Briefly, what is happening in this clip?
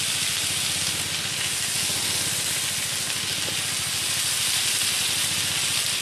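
Steady sizzling hiss of food frying on a hot Blackstone flat-top griddle.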